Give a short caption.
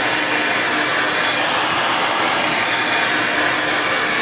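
MHD handheld hair dryer running: a steady rush of blown air with a motor hum underneath.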